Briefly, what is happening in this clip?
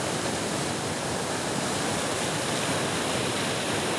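Water gushing from a sheared fire hydrant, a steady rushing spray with water splashing onto the flooded pavement.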